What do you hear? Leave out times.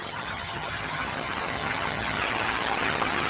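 Fast-flowing floodwater rushing, a steady, dense noise that slowly grows louder.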